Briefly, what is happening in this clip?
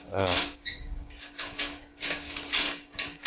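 Steel pliers clinking and scraping against a small steel rose as its petals are pressed together: a scattered series of light metallic clicks.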